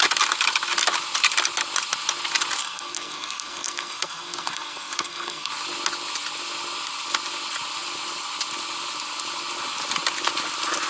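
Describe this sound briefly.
Scattered clicks, knocks and rattles of plastic and metal parts and hand tools as a pickup's grille and front bumper trim are fitted back on.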